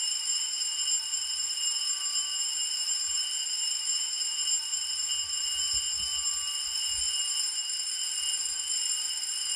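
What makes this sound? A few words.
school bell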